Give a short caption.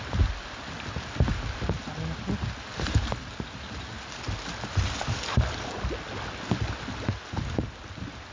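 Steady rain falling, an even hiss with many sharp drop taps scattered through it.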